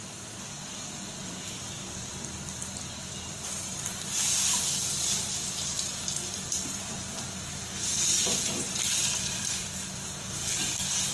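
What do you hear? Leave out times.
Egg-dipped bread slices frying in butter in a nonstick pan, with a steady sizzle.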